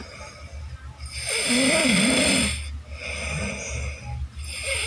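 A sleeping young man snoring heavily: long snores with a wavering pitch about a second in, a weaker one a little later, and another starting near the end.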